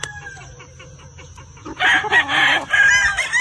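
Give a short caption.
Gamefowl roosters crowing again and again, one crow after another, with shorter clucking calls in between.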